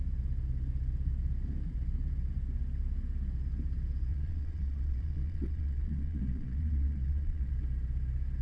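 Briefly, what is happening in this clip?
Off-road 4x4's engine running at low revs while crawling over rough ground, a steady low rumble heard from inside the cab.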